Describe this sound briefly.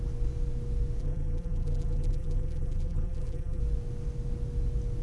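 A steady, unchanging pure tone with a low hum beneath it: constant background noise in the recording, with nothing else sounding.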